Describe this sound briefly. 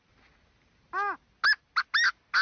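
Chinese francolin (gà gô) calling.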